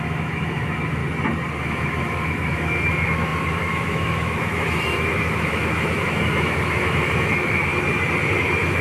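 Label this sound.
wheel loader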